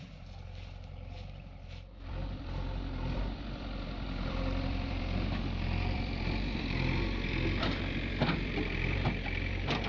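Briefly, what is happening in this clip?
Diesel engines of tractors running.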